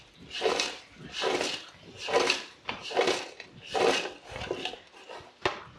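A heap of crisp fried bajji fritters tossed in a large aluminium pot, about seven tosses roughly one a second, each a swell of the fritters rattling and sliding against the metal. Near the end the pot is set down on the floor with a sharp knock.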